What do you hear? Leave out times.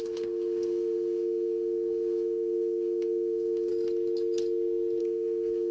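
Telephone dial tone, a steady two-note hum.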